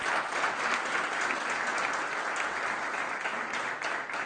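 Audience applauding, a dense patter of many hands clapping, fading away near the end.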